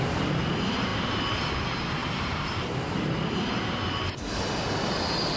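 Jet airliner engines at takeoff power: a loud, steady rush with a faint high whine as the MD-82 accelerates down the runway and lifts off. The sound dips briefly about four seconds in, then carries on.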